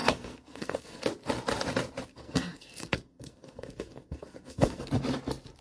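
A dull knife scraping and sawing through packing tape on a cardboard box, with irregular scratches, then tape tearing and cardboard flaps crinkling as the box is pulled open.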